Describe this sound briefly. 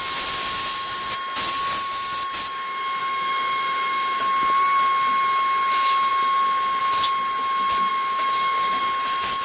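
Wet/dry shop vacuum running steadily with a high, even whine, sucking dust out of a gas furnace around the inducer motor and burners. Scattered short knocks come from the nozzle bumping and scraping the metal.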